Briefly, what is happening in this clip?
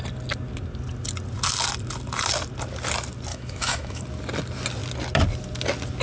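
Close-up crunchy chewing and biting of fried food.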